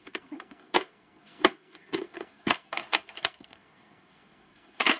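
Sharp plastic clicks and clacks of a VHS cassette and its hard plastic case being handled: a run of irregular taps, with a louder clack near the end.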